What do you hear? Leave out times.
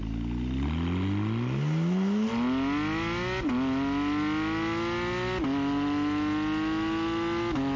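Porsche 991 GT3's naturally aspirated flat-six through an ARMYTRIX valvetronic exhaust, pulling through the gears: the pitch climbs in each gear and drops at each upshift.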